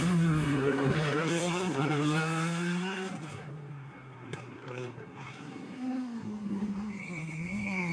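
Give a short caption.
Rally car engines revving hard, the pitch climbing and dropping again and again through gear changes and lifts as the cars accelerate and brake.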